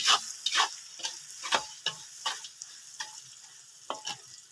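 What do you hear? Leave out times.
Food sizzling in a black wok over a wood fire while a spatula stirs and scrapes against the pan in irregular strokes.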